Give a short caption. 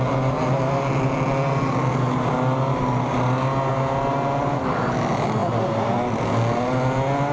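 Racing kart engine heard from on board during a race, its pitch rising and falling again and again as it revs up and drops back through the corners, with the engines of other karts close by.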